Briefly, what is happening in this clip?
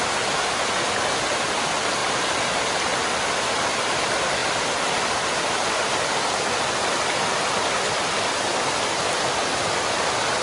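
Shallow mountain trout stream running over rocks and riffles: a steady rush of water.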